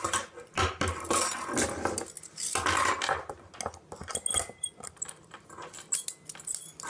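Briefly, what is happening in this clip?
Metal handcuffs and their key being handled: irregular metallic clinks, rattles and ratchet clicks as the cuffs are worked and unlocked.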